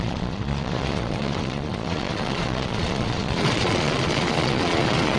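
Heavy rain pelting a car's windshield, heard from inside the cabin, over the car's low steady rumble. The rain gets louder about three and a half seconds in.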